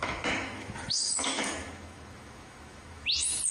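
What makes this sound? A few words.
monkey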